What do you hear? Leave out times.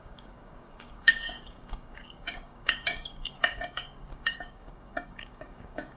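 Metal spoon and fork clinking and scraping on ceramic plates while scooping up fried rice, many short irregular clicks, mixed with chewing and other mouth sounds of eating.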